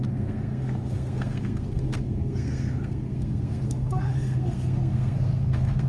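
Steady low drone of a diesel locomotive engine, growing slightly louder as the train approaches. A brief faint voice comes in about three and a half seconds in.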